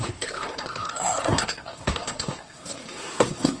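Irregular crunching footsteps and rustling on a floor of dry leaves and wood chips, made up of many short scattered clicks and knocks, with a faint squeak in the first second.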